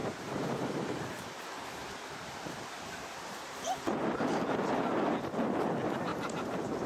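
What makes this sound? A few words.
wind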